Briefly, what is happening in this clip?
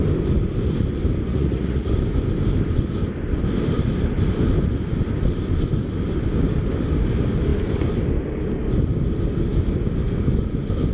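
Motorcycle engine running under way, mixed with heavy low wind rumble on the bike-mounted camera's microphone.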